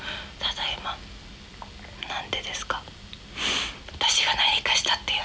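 A young woman whispering in short phrases, louder in the second half.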